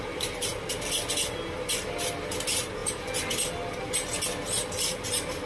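Old ceiling-fan motor turned by hand on its shaft, its worn-out bearings giving an irregular run of faint, dry scratchy ticks and rasps.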